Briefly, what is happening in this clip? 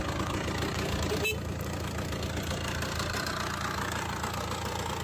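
Honda MB-8 two-stroke single, bored out with a 110cc Malossi kit, idling steadily.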